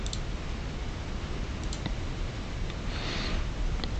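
A few faint computer mouse clicks, spaced out over a few seconds, over low background hiss.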